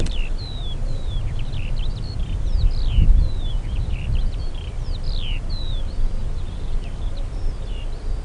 Nationale Park Hoge Veluwe, Netherlands - Hei
Soundfield mic (blumlein decode) Birds, wind, military aeroplane